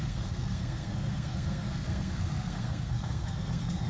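A steady low rumble of background noise, with a few faint clicks near the end.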